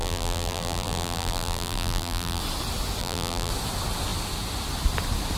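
Wind on the microphone: a steady low rumble under an even hiss, with two faint clicks near the end.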